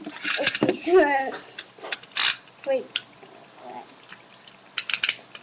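A handful of sharp plastic clicks and rattles, the loudest about two seconds in and a quick cluster near the end: Beyblade tops and launchers being handled and readied for a launch, with laughter at the start.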